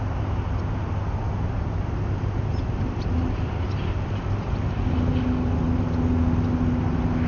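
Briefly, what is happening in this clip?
Road traffic over a steady low hum.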